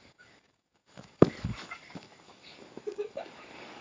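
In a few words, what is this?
voice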